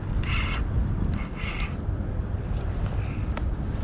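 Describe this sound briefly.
Wind rumbling steadily on the microphone, with a few short rushing sounds and scattered faint clicks.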